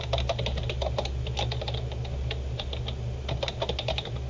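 Typing on a computer keyboard: a run of quick key clicks, with one louder click near the end, over a steady low hum.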